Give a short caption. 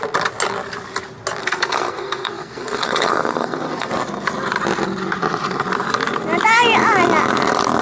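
Two Beyblade spinning tops whirring and clacking against each other and the sides of a plastic basin, with a rapid run of sharp clicks.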